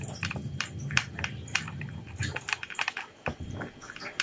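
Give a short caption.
Cat eating wet tuna-in-jelly food from a plastic bowl.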